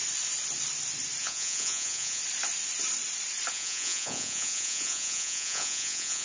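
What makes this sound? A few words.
frying pan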